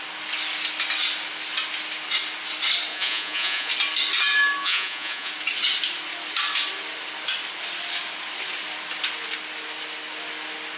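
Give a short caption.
Oil and vegetables sizzling on a hot stainless-steel teppanyaki griddle, with frequent clicks and scrapes of a metal spatula and fork against the plate.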